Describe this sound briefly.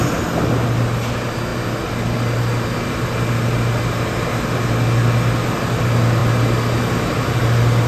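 New York City subway train moving through the station.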